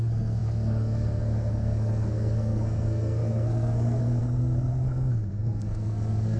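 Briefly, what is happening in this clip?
Motorcycle engine running steadily at road speed, with wind rush.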